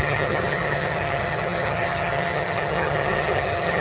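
Industrial refrigeration compressor running: a steady, loud machine hum with a thin, high, constant whine over it.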